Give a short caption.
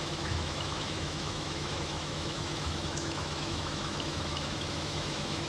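Potato sticks deep-frying in hot oil, a steady bubbling sizzle. This is the first of two fries, taking the fries to about 60–70% done.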